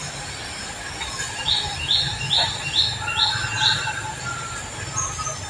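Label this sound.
bird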